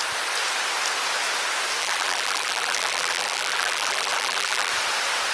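Steady, even rush of a fast-flowing creek.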